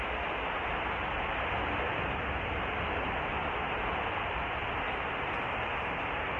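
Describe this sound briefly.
Gas burning from an exploded natural gas pipeline: a loud, steady rushing noise with a heavy low end that does not let up.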